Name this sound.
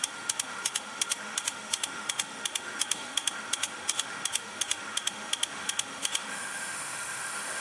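jet printer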